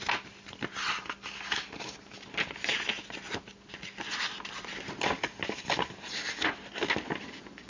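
Pages of a thin stapled paper rulebook being leafed through and handled: an irregular run of rustles and crisp page snaps, the sharpest one about five seconds in.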